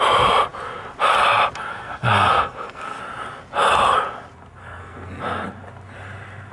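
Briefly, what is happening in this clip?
A man gasping for breath.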